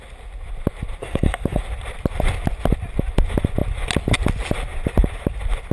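Irregular sharp knocks and rattles, about four a second, from a GoPro camera strapped to a running dog's back, jolting with each stride, over a low rumble of wind on the microphone.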